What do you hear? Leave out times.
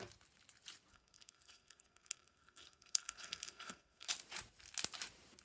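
Hands squeezing, folding and stretching a glossy slime with waffle pieces mixed in, giving an irregular run of crunching, crackling clicks and snaps, a few of them sharper and louder than the rest.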